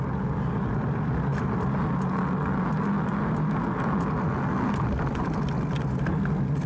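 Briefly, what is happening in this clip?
Mountain bike riding fast over a dirt singletrack: a steady rumble of tyres on the trail and wind on the microphone, with frequent small clicks and rattles from the bike over bumps.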